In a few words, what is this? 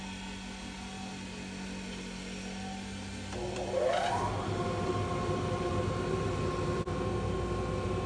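wood lathe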